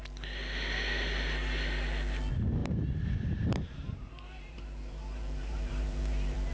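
A steady low hum with evenly spaced overtones. A rumbling burst with two sharp knocks comes about two and a half seconds in, and the level swells again after it.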